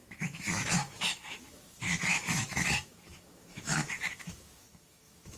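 Shih Tzu growling in play, in three short bouts of about a second each and a brief one near the end.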